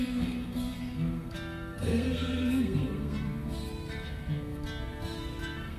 Legislative Yuan, Taiwan - Protest songs
Protest songs, Antinuclear, Zoom H4n+ Soundman OKM II, Best with Headphone( SoundMap20130526- 7)